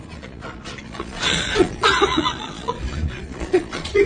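A person chuckling and laughing, loudest about one and a half to two seconds in, with a few light clicks and knocks.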